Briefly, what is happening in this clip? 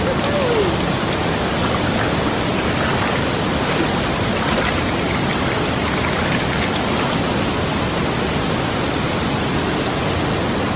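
Shallow creek water running steadily over rock.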